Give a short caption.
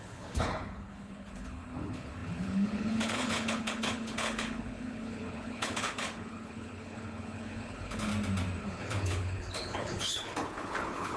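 Schindler EuroLift machine-room-less traction elevator on a run.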